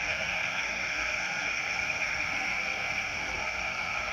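HO scale Fairbanks-Morse diesel locomotive model running along the track, its Tsunami DCC sound decoder playing a steady diesel engine sound through the model's tiny speaker, thin and with almost no bass.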